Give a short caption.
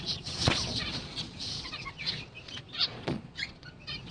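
Zebra finches in an aviary cage giving many short, high calls.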